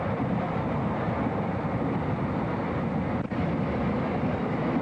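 Steady rumble of a moving passenger train heard from inside the carriage, with a brief dropout about three and a half seconds in.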